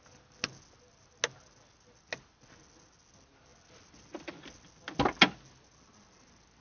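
Three sharp clicks, about a second apart, then a cluster of louder clicks and knocks around four and a half seconds in: hand handling around a car's plastic ceiling-light housing.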